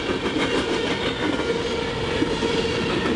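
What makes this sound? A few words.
freight train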